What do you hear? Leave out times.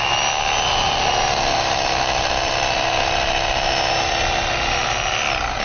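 Electric fillet knife running while filleting speckled trout: a steady motor whine with its buzzing blades.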